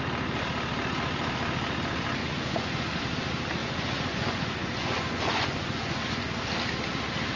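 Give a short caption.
Steady rush of wind on the microphone and tyre noise from a 4x4 driving a wet dirt road.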